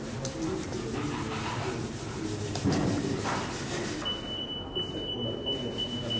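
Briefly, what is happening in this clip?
Installation work: scraping and rubbing with scattered knocks and clicks.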